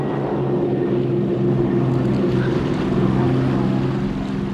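Powerboat engines running at a steady pitch, easing off slightly near the end.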